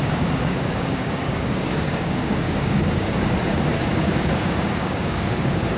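Heavy rain pouring steadily onto trees and foliage, an even hiss with no breaks.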